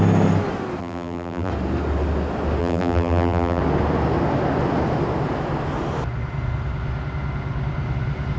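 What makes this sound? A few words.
truck engine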